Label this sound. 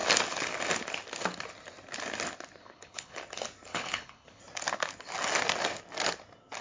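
foil wrapper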